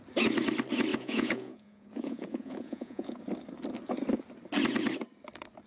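Electric airsoft rifle firing two full-auto bursts: a rapid mechanical buzz of shots for a bit over a second, then a shorter burst about four seconds later. Softer handling and rustling in between.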